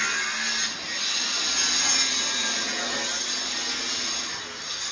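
Handheld angle grinder with a cutting disc cutting through a large ceramic floor tile: a steady hissing whine that dips briefly about a second in and stops near the end.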